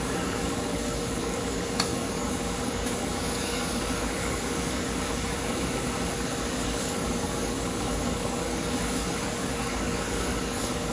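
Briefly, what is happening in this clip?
Large bench grinder running with a steady hum, its wheel spinning while a deba knife blade is held and worked against the wheel face, with a few faint brief scrapes of steel on the wheel.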